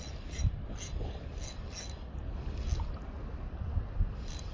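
Ultralight spinning reel, a Tsurinoya Whirlwing 1000, working against a hooked fish: irregular bursts of high ratcheting clicks, several to the second, then a gap and a fresh run of clicks near the end, over a steady low rumble.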